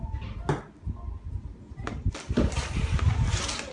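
Handling noise as packs of twisted braiding hair and their plastic packaging are moved about: rustling with several short, sharp crinkles and clicks.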